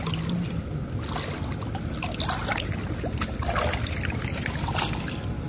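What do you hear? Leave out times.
Steady low rumble with scattered short rustles and soft clicks, from people brushing through trellised bitter gourd vines.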